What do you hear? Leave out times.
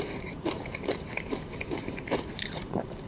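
Close-miked chewing of food: irregular wet mouth clicks and smacks, with some crunch.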